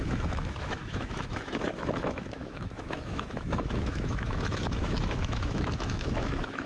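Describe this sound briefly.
Commencal Meta Trail 29 mountain bike riding down a rocky trail: tyres and bike rattling and knocking over rocks in a constant stream of small impacts, under steady wind noise on the microphone.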